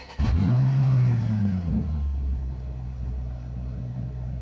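A car engine starts about half a second in, revs up and back down, then settles into a steady idle.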